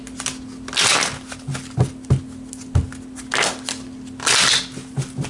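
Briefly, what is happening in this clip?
A deck of oracle cards being shuffled by hand.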